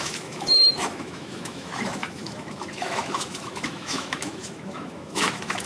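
Two dogs splashing and mouthing at water in a plastic paddling pool: scattered short splashes, the loudest about half a second in and another near the end.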